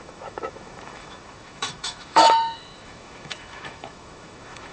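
Metal camp cookware clinking: a steel pot stand set over a brass alcohol-stove burner and a stainless steel mug handled. A few light ticks, then one sharp ringing metal clink about two and a half seconds in.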